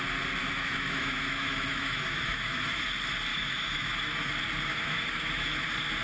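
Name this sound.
snowmobile engine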